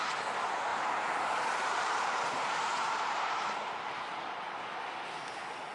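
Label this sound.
road traffic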